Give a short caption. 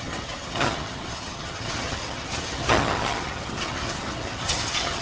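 Caterpillar excavator's diesel engine running steadily while its demolition attachment tears into a warehouse's steel roof frame and corrugated metal sheeting.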